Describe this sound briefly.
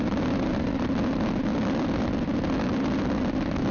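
A large fireworks barrage, many batteries and fountains firing at once.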